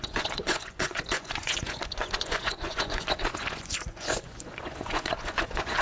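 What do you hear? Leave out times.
Close-miked eating sounds: wet chewing, crunching and squishing of food in quick, irregular clicks.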